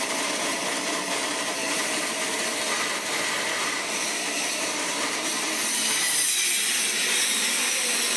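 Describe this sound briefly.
Angle grinder cutting through metal, a rounded-off bolt that could not be removed, running as one steady grinding noise.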